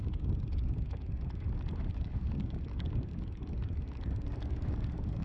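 Wind buffeting the camera microphone on a fishing boat, a steady low rumble with a few faint light clicks over it.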